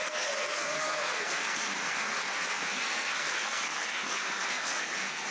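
Audience applauding: many hands clapping at a steady level throughout.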